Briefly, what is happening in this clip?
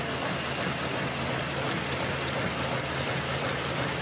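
Graphitec Pratica paper-handling machine running: a steady mechanical clatter with a regular ticking as its mechanism cycles.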